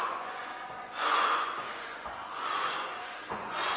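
A winded athlete breathing hard mid-workout: loud, rasping breaths about every second and a half.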